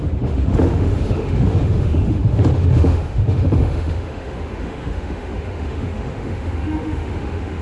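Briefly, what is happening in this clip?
R142 subway car heard from inside while running along the track: a steady rumble of wheels on rail with scattered clicks over the rail joints.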